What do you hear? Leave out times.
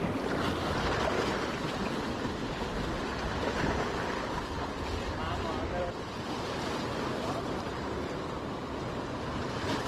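Ocean waves and surf washing in steadily, with wind buffeting the microphone.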